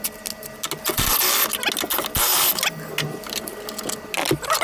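Hand ratchet and socket clicking in two quick runs, with scattered metal clicks and clanks, as the bolts of the engine mount are worked loose.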